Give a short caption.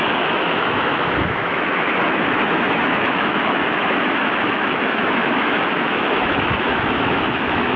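A small waterfall on a woodland stream: water splashing and rushing over mossy rock in a steady, even wash of noise.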